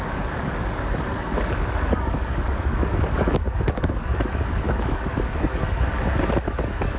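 Car driving at highway speed: steady road and wind noise with a strong low rumble, and wind buffeting the microphone.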